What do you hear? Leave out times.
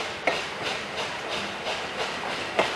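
Steam locomotive 475.111 hauling its passenger train.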